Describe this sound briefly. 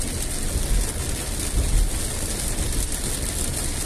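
Heavy rain falling on a moving car's windscreen and body, heard from inside the cabin, with tyres on the wet road and a steady low rumble from the car underneath. The noise holds steady throughout.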